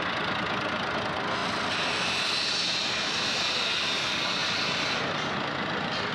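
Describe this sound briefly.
New Holland Ghazi 65 hp tractor's diesel engine idling steadily.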